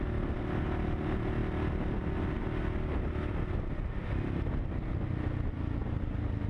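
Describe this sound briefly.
Motorcycle engine running at a steady cruise, heard from the moving bike with constant wind rush over the microphone.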